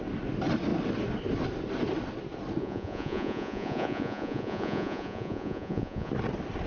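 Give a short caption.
Snowboard sliding and scraping over packed snow, a steady rough hiss and rumble with small surges as the edges bite, mixed with wind buffeting the camera microphone.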